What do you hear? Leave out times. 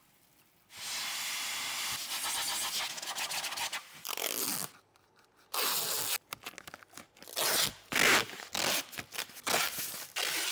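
Aerosol spray cans hissing against a brake caliper.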